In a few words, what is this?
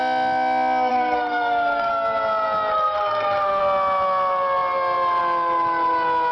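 warning siren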